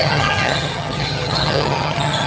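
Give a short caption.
Basketball game in a gym: a ball bouncing on a hardwood floor and players moving on the court, under steady chatter and calls from spectators and players, echoing in the hall.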